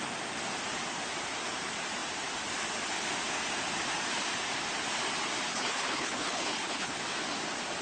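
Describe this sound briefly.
Steady, even rushing noise with no distinct gull calls.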